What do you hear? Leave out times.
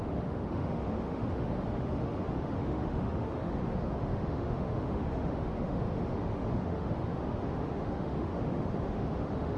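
Steady rushing of a flowing river, a constant even noise with no breaks.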